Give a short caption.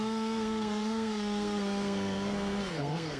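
Top-handle chainsaw cutting through eucalyptus wood on the tree's stem.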